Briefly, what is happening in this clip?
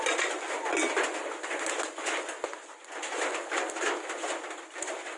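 Open wood fire crackling, with scattered sharp pops, as a plucked goose is singed over the flames; a bird coos in the background.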